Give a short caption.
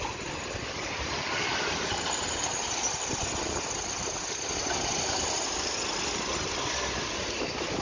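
Steady low rumble and road noise of a moving vehicle in city traffic.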